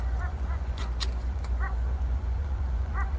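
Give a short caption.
Distant animal calls: short yelping honks that rise and fall in pitch, in clusters of two to four, repeated throughout, over a steady low rumble and a few faint clicks.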